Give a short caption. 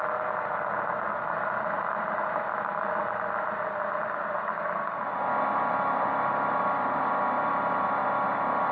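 MerCruiser 140 hp 3.0 L inline four-cylinder sterndrive engine running under way, heard from inside the boat's cab.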